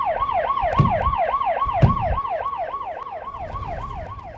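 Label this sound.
siren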